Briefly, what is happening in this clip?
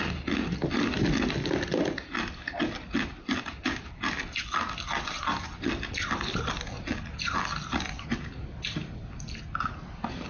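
Hard clear ice cubes crunched between the teeth.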